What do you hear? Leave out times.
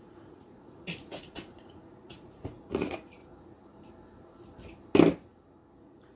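Scratchy rustling of stiff poly burlap petals being pushed and adjusted on a wreath board, in several short bursts.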